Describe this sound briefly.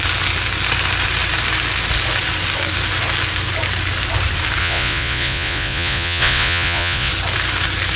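Rice and onions sizzling steadily in a hot HexClad hybrid wok, as silicone-tipped tongs break up and stir the rice, with occasional light clicks of the tongs against the pan.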